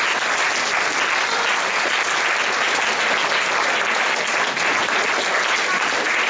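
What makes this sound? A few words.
audience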